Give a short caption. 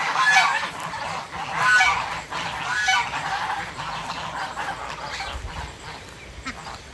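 A flock of domestic geese honking.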